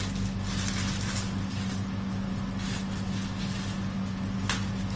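Plastic packaging rustling and crinkling in several short spells as it is handled, over a steady low hum.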